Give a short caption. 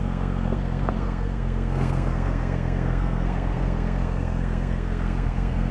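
Yamaha sport bike's engine idling steadily, heard from the rider's seat.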